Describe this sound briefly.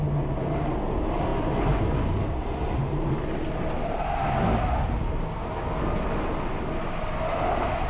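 Cabin noise of a Tesla Model 3 Performance driven hard on track: steady tyre, road and wind noise with no engine sound.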